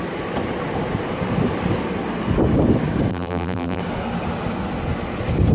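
Ex-Seibu 801 series three-car electric train running past at close range as it pulls into the terminus, with a steady rumble of wheels on rails that swells about halfway through and again near the end.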